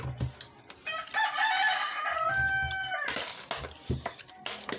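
A rooster crows once, a single stepped call of about two seconds starting about a second in. Low thumps from handling close to the microphone are heard at the start and again a few times through.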